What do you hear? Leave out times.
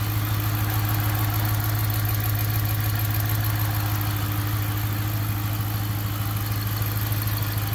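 A 5.7 L Hemi V8 idling steadily.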